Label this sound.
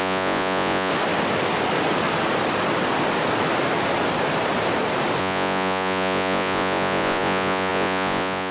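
river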